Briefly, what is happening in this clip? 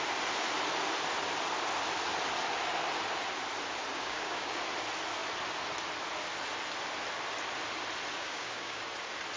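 Steady rain falling on a street, an even, unbroken hiss.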